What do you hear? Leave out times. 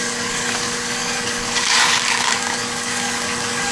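Chocolate chips rattling as they are scooped by hand from a plastic tub and scattered over cake batter.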